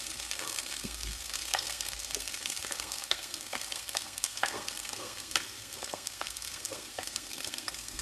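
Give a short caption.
Fried rice in a hot wok sizzling faintly while a spatula scoops and presses it into a bowl, with frequent scrapes and taps of the spatula on the wok and bowl.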